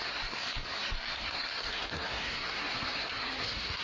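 A large audience of students applauding, a dense, steady clatter of many hands clapping.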